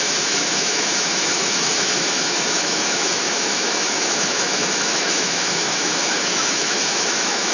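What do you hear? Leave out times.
Steady, loud hiss of steam venting from Pere Marquette 1225, a 2-8-4 Berkshire steam locomotive, standing still.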